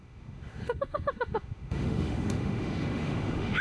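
A young girl's quick giggle, a short run of even, high-pitched 'ha' sounds. It is followed by a steady outdoor background noise, with a high rising-and-falling squeal near the end.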